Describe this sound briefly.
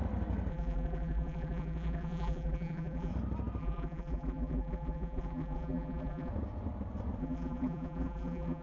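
Can-Am Outlander 1000 XT-P ATV's Rotax V-twin engine running under way, its pitch rising and falling repeatedly as the throttle is opened and eased off.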